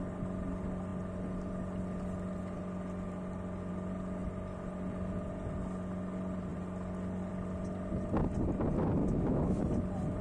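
A motorboat's engine running steadily at an even speed. About eight seconds in, a louder, rougher rush lasts about two seconds over the engine.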